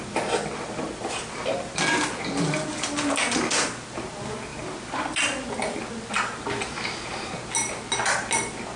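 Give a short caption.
Metal chopsticks clicking and scraping against a ceramic noodle bowl as cold noodles with seaweed are mixed and lifted.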